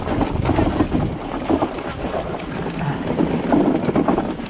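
Wind buffeting the microphone, with a rapid run of irregular knocks and rattles as an electric chopper scooter jolts over a rough, rutted dirt track.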